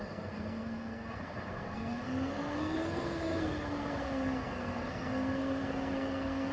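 Jet engine running, heard inside the cockpit of a jet trainer in flight. Its whine rises about one and a half seconds in, eases back and then holds steady over a rushing noise.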